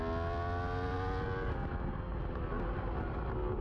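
Yamaha R1 inline-four sportbike engine, recorded onboard, pulling hard with its pitch rising. About two seconds in it drops off as the throttle closes for braking and a downshift.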